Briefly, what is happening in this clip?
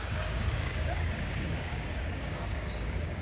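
Busy city street ambience: a steady low rumble of traffic with passers-by talking nearby.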